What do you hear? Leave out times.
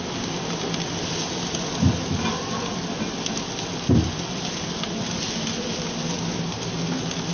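Mititei sizzling on the hot grate of a charcoal grill, a steady hiss, with scattered clinks and scrapes from a metal spatula and fork turning them on the grate.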